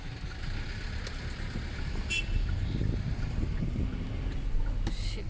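Car-cabin noise from a car driving slowly over a rough dirt track: a steady low rumble of tyres and suspension, with a brief clatter about halfway through.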